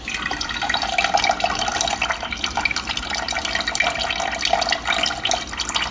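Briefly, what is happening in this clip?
Elderberry juice pouring in a thin stream from a spout and splashing into a partly filled stainless steel pot.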